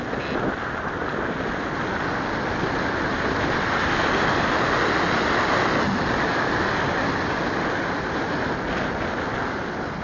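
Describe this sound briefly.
Rushing wind on the microphone of a camera riding on a flying radio-control model plane.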